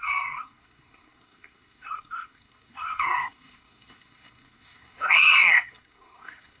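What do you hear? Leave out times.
Young Bengal kitten mewing.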